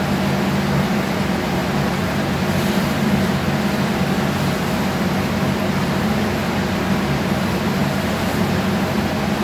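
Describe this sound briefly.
Steady low mechanical hum of room ventilation, unchanging throughout.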